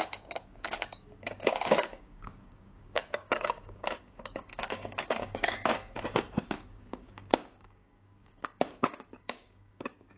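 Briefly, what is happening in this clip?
Clicks and clatter of a stainless-steel lunchbox.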